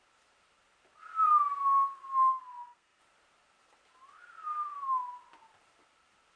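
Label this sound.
whistling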